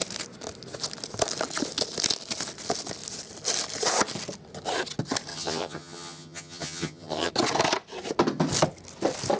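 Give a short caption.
Plastic wrapping and foil trading-card packs crinkling and tearing as card boxes are unsealed and the packs are pulled out and handled, with irregular crackles throughout.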